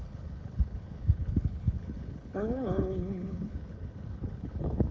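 Road vehicle engine idling steadily, with low wind buffeting on the microphone and a brief wavering voice about halfway through.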